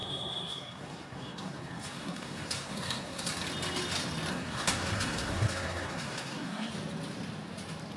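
Background vehicle engine noise, with a brief high squeal at the very start and scattered clicking and clattering in the middle; a low engine hum swells and cuts off about two thirds of the way through.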